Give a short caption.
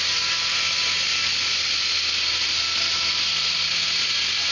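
Haas VF4 CNC vertical mill cutting metal: a spindle and a flood-coolant spray give a steady hiss over a low hum, with a few faint steady tones.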